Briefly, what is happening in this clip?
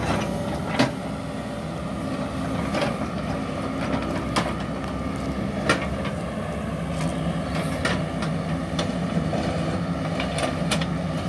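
2012 John Deere 85D excavator's diesel engine running steadily while the machine is operated.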